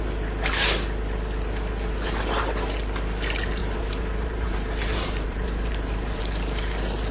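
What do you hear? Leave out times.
African elephant working the tip of its trunk in a muddy roadside puddle: several short wet squelching splashes.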